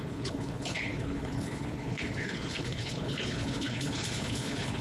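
Oil in a frying pan on a gas stove sizzling steadily under a low hum, with a few light clicks of a utensil against the pan.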